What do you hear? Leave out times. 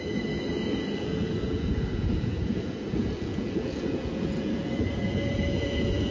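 Southern Class 377 Electrostar electric multiple unit moving along the platform.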